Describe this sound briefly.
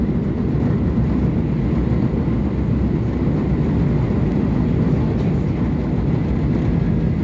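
Electric commuter train pulling away.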